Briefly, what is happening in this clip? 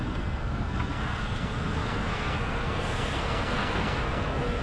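Riding a motorcycle through traffic: a steady rumble of the bike's engine, tyre and road noise and wind on the microphone, with cars and trucks close alongside.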